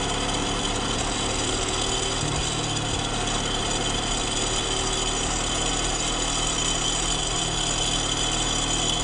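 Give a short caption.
Kawasaki Versys 250 motorcycle's parallel-twin engine running under way.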